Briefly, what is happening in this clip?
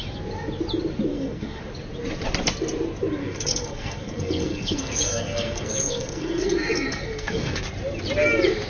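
Domestic pigeons cooing again and again in low, rolling calls.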